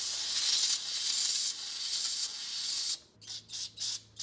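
Aerosol can of brake cleaner spraying in one long steady hiss through a thin extension tube and hose, flushing the hose out; about three seconds in it changes to four short spurts.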